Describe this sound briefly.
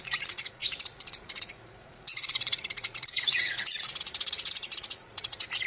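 Caged budgerigars and a rose-ringed parakeet calling.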